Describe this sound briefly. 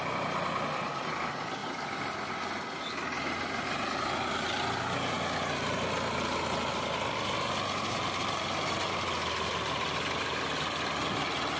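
Sonalika DI 745 tractor's diesel engine running as it hauls a loaded trailer along a dirt track. It grows steadily louder as it approaches, its pitch wavering up and down.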